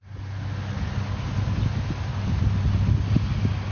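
Wind rushing across the microphone: a loud, even rumbling noise that starts abruptly a moment in and swells slightly toward the end.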